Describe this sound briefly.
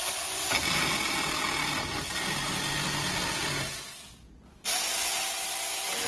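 Saker 20V cordless mini chainsaw running and cutting through thin softwood strips to make lumber stickers.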